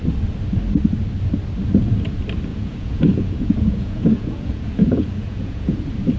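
Low rumbling hall noise with scattered soft, irregular thuds.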